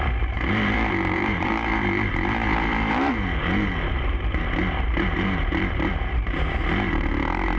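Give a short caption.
Dirt bike engine under hard riding, heard up close from the bike itself.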